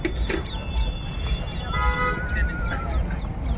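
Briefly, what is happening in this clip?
Outdoor fair ambience: a low murmur of distant voices and rumble.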